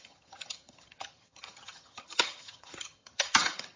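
Plastic cosmetic packaging being handled close up: scattered crinkles, rustles and small clicks, with the sharpest clicks near the end.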